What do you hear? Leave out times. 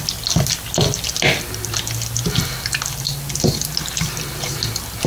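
Wooden spoon stirring fried potato chunks into beaten egg in a glass bowl: wet squelching, with irregular sharp knocks of the spoon against the glass.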